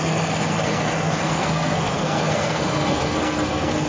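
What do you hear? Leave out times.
Kubota DC-93 combine harvester running at close range while harvesting rice: a steady, loud mechanical din with a constant low hum.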